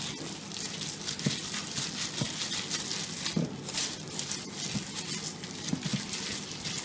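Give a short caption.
Disposable plastic glove crinkling and squelching softly as a hand rubs a wet spice marinade over raw chicken breasts, with scattered small clicks and crackles.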